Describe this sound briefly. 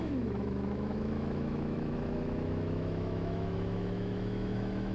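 Motorcycle engine running under a steady, slowly building pull, its note gradually rising.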